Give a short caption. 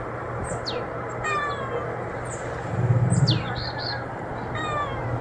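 Small birds calling outdoors: several sharp, high, downward-sweeping calls and two quick runs of repeated chirps over a steady background hiss.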